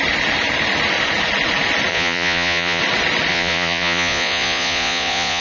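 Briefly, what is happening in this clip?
Sawmill band saw running and ripping lengthwise through a thick slab of old hardwood, a steady hissing whine that continues throughout.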